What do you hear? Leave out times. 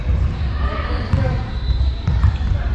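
Basketball game sounds in a reverberant gym: a basketball bouncing on the hardwood floor, sneakers squeaking in short high chirps, and indistinct voices of players and onlookers.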